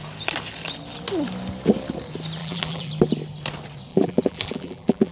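Brussels sprouts being snapped off their stalk one by one by gloved hands: a run of sharp, irregular clicks and snaps.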